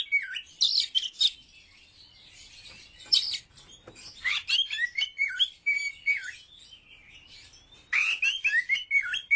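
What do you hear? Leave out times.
Oriental magpie-robin singing.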